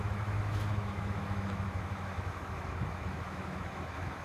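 Boom crane truck's diesel engine running steadily while the crane lifts a load, a little louder for the first couple of seconds and then easing off.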